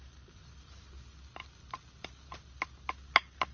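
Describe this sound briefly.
A wooden pestle pounding in a clay mortar to crush red chillies.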